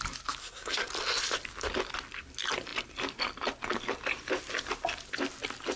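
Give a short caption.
Close-miked chewing and biting of raw beef skirt meat: a steady stream of quick, wet mouth clicks and crunches.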